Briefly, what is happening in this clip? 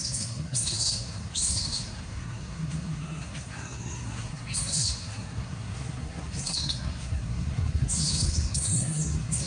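Short high-pitched animal chirps in scattered clusters, over a steady low rumble.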